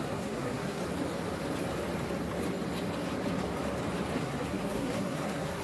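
Concrete batching plant running: a steady mechanical rumble with a constant hum from its conveyor belts and motors as aggregate is moved for weighing and mixing.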